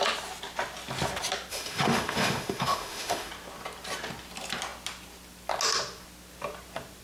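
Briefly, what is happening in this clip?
Irregular clicks, knocks and rattles of the hard plastic chassis and parts of a Saeco espresso machine being handled and pried with a screwdriver during disassembly.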